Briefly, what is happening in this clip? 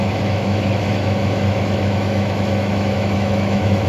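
Homemade electric mini excavator's hydraulic drive humming steadily as its root-ripper tooth tears at tree-stump roots in the soil.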